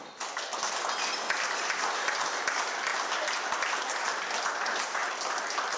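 A room full of people applauding: dense, steady clapping.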